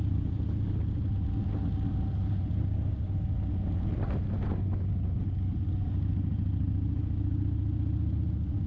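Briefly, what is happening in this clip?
Vehicle engine running steadily with road noise while driving, its pitch shifting a little as speed changes.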